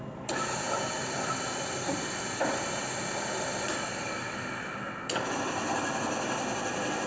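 Heads of a Rockwell/Delta Model 70-400 production drill press, with 1 hp three-phase motors, switched on one after another: the first starts about half a second in and a second joins about five seconds in, both running with a steady hum and hiss. A couple of sharp clicks come in between.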